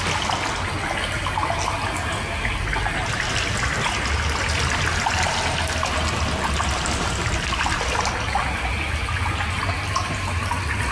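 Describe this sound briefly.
Water trickling steadily into the shallow, rock-ringed pool of a Lourdes grotto replica.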